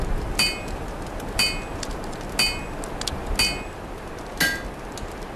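Metal striking metal five times at an even pace of about once a second, each strike ringing briefly; the first four ring alike and the last is lower. Fine crackling and a low wind rumble run beneath.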